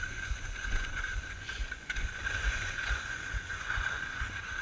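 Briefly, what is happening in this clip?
Skis sliding and scraping over groomed piste snow on a downhill run, with wind rumbling on the camera's microphone; the hiss of the skis swells several times.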